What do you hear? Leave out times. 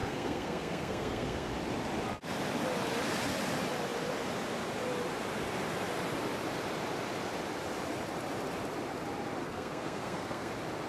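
Ocean surf breaking on a beach.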